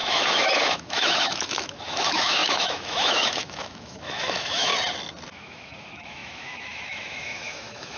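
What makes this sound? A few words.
RC car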